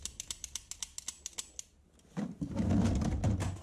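A fast run of sharp clicks, about eight a second, for about two seconds. After a short gap comes a louder, deeper noise lasting about a second and a half.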